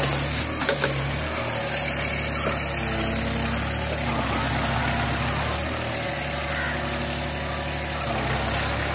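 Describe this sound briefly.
Hitachi mini excavator's diesel engine running steadily, its note shifting as the hydraulics work the boom and bucket.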